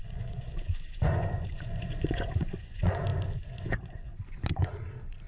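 Water sloshing and bubbling around an underwater action camera as a freediver hauls in a speared fish, with sharp knocks and clicks scattered through. Near the end the camera breaks the surface.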